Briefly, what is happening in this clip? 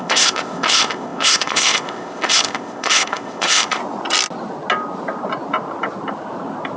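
Hand socket ratchet clicking in quick runs of strokes as bolts are tightened, with a few louder knocks among the clicks.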